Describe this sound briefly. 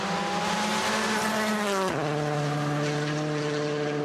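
Rally cars driven hard on a special stage: engine note climbing under acceleration and dropping sharply at each gear change or lift, again and again.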